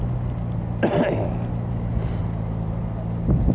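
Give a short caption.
Bicycles rolling over a cobbled street, the bike and its mounted camera rattling irregularly.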